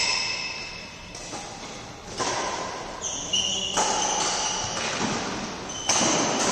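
Badminton rally: several sharp racket strikes on the shuttlecock, each echoing in a large hall, with some short high squeaks in between.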